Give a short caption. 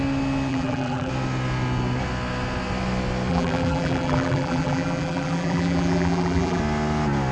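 Sport motorcycle engine on track, heard from on board: the revs climb steadily in each gear with sudden drops at three upshifts.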